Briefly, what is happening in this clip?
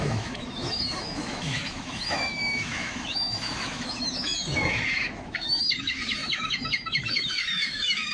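A large flock of gulls calls over and over at once, a constant high squealing and squawking with wings flapping. Now and then sea lions crowding in the water give a low grunt.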